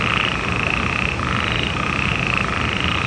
TaoMi, 埔里鎮 Nantou County - Frogs chirping
Frogs chirping
Zoom H2n MS+XY
Nantou County, Puli Township, 桃米巷52-12號, 26 March 2016